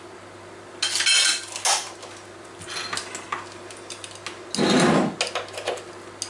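Kitchen utensils being handled around a small saucepan: spoon and pot clinks and clatters, with a few sharp clicks about a second in and a louder, half-second knock-and-rattle about five seconds in.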